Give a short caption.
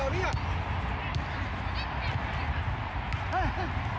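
Players' shouts and calls across a soccer pitch, scattered and unclear, over a steady low rumble, with a few sharp thuds of the ball being kicked.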